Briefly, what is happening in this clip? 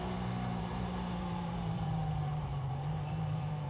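Porsche GT3 race car's flat-six engine heard from inside the cabin, accelerating hard through the gears.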